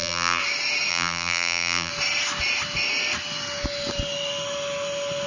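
SilverCrest handheld cordless vacuum running on max mode: a steady high motor whine over the rush of air as it is moved across the carpet. Near the end the whine starts to drop in pitch as the motor winds down.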